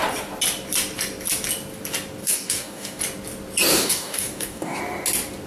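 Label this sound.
tube cutter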